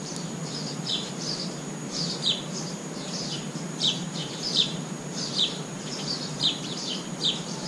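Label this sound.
birds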